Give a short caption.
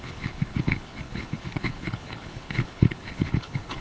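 A horse's hooves stepping on a rocky dirt trail at a walk.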